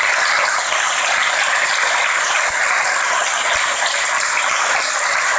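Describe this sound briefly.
Audience applause, steady and sustained, with a few high whistles heard over it.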